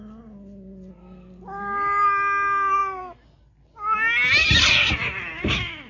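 Cats in a fight standoff: a low, steady growl, then a long, loud yowl about one and a half seconds in, then a harsher screech mixed with hissing about three and a half seconds in. These are the threat sounds of a cat confronting an intruding cat.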